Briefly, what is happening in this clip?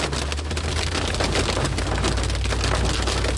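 Heavy rain pelting a vehicle's roof and windshield, heard from inside the cabin: a loud, dense patter of sharp drops over a steady low rumble.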